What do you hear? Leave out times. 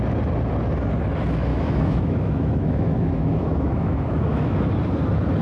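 Steady road and engine noise of a car driving, heard inside the cabin: a continuous low rumble with a faint steady hum.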